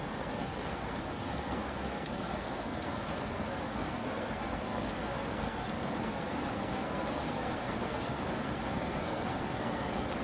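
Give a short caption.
Steady rain falling, an even hiss without pauses.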